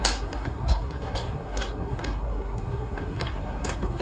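Plastic toy monster trucks clicking and clacking as a child handles and pushes them: scattered light clicks, about two a second, over a steady low hum.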